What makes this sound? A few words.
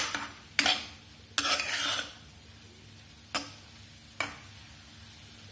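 spatula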